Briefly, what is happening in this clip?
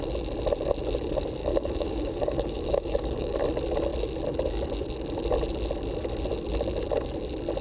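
Road bike riding noise picked up by a handlebar-mounted camera: a steady rumble and rush of tyres, road vibration and wind on the microphone, with a few small knocks from bumps in the road.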